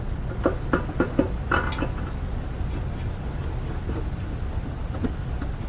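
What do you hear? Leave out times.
Light metal clicks and taps as an aluminum cylinder head is handled and set down over the head studs onto the engine block.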